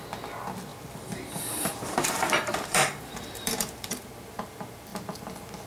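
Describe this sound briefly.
Light metallic clicks and taps of a 9 mm combination wrench working a brass nozzle tight in a 3D printer's heater block, with a few sharper clicks spread through it.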